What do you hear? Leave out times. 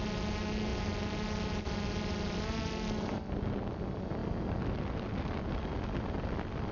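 Multirotor drone's motors and propellers humming steadily over wind noise, the pitch shifting a few times as the drone changes speed.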